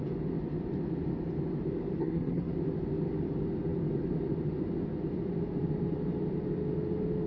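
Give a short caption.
Airliner cabin noise in flight: the steady drone of the engines and airflow.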